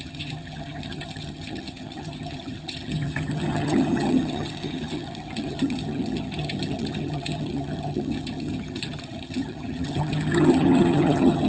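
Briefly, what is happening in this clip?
Scuba diver's breathing heard underwater through a GoPro housing.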